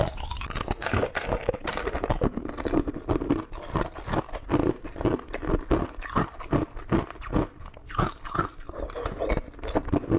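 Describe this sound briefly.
Hard clear ice being bitten and chewed close to a clip-on microphone: a dense, continuous run of sharp crunches and cracks as the ice breaks between the teeth.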